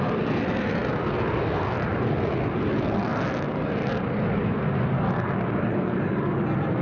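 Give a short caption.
JF-17 Thunder fighter's Klimov RD-93 afterburning turbofan at high power.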